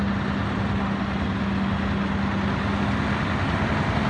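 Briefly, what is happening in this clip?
Scania trucks with straight-pipe exhausts driving slowly past at close range, their big diesel engines running loud with a steady droning note.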